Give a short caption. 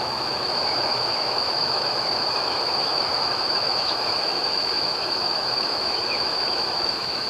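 Insects keep up a steady, high-pitched buzz.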